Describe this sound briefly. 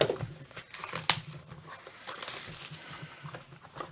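Hands working a cardboard trading-card box and its foil-wrapped card pack: irregular rustling, crinkling and tearing with sharp crackles.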